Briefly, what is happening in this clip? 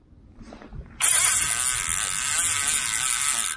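Fly reel's click-and-pawl drag ratcheting while a large hooked white-spotted char is played. It comes first in several short bursts.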